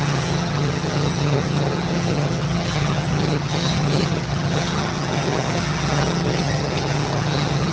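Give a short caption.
ATV engine running steadily at low revs while fording a river, with water splashing and rushing around the wheels.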